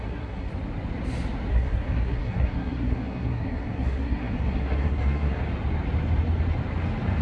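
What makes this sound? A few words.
traffic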